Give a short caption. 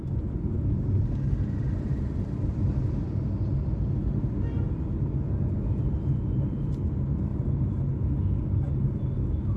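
Steady rumble of a car's engine and tyres heard from inside the cabin while driving.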